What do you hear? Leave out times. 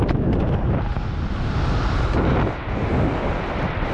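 Wind rushing over a helmet-mounted camera's microphone under an open parachute canopy, a steady dense roar of air with a couple of brief dips in loudness.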